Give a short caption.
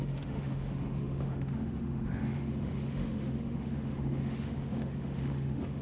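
Sea-Doo Fish Pro personal watercraft engine idling steadily.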